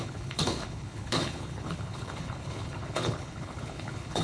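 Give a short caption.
Chicken in ginger broth boiling over high heat, a steady bubbling, while a utensil stirs it and clinks against the pot about half a dozen times at irregular intervals.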